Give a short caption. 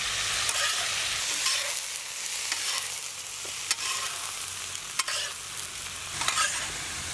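Finely chopped onions sizzling and frying in hot oil on a wide tawa griddle, turning brown. A spatula stirs them again and again.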